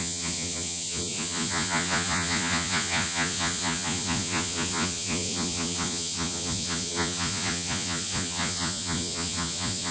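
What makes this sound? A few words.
cicada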